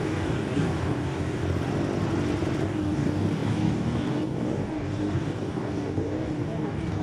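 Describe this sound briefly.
Small motorcycle engine running close by as it rides through city traffic, its pitch rising and falling with speed, with other engines and street noise around it.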